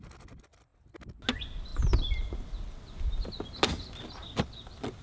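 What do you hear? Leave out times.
Plastic front horn cover panel of a Piaggio Fly scooter being pressed onto the front shield, its clips knocking into place in several sharp knocks. A run of faint quick ticks comes first, and birds chirp in the background.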